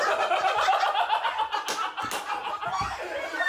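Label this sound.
laughter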